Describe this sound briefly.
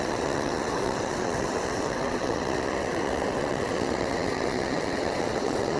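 Water spilling over a low river weir, a steady rush of falling water.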